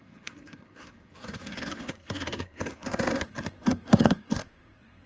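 Scissors slitting and tearing open the packing tape on a cardboard shipping box: a few light clicks, then rasping scrapes and rips in uneven strokes, the loudest about four seconds in.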